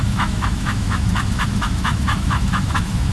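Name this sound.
marker pen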